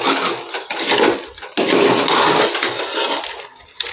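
Metal spoon stirring thick chicken gravy in a metal pot, scraping and clinking irregularly against the pot's sides and bottom.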